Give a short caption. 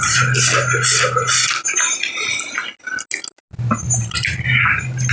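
Soft wet squishing and small clicks of sauce-coated instant noodles being stirred and lifted with chopsticks and a metal spoon on a plate, over a faint low hum that comes and goes.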